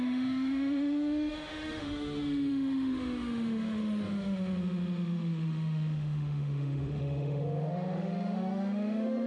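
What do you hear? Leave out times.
Suzuki GSX-R1000's inline-four engine at track speed over wind rush.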